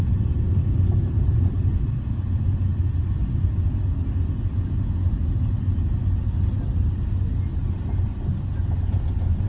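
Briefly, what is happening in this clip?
A van driving along a road, heard from inside the cabin: a steady low rumble of engine and tyre noise.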